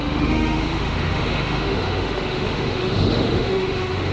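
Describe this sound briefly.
Small engine of a motorized towing sled (motor dog) running steadily under load, its pitch rising and falling a little with the throttle.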